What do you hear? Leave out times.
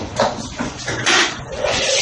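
Scattered light knocks and clicks, irregularly spaced, with quieter rubbing and handling noise between: hands and a plastic washing-up liquid bottle being handled on a stone worktop.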